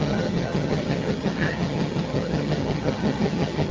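Passenger train carriage running along the track: a steady rumbling rattle with a continuous rhythmic clickety-clack of the wheels over the rails.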